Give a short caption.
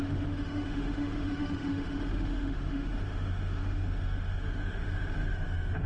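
Rotec R3600 nine-cylinder radial engine of a biplane running at low power as the aircraft rolls on grass, a steady low drone.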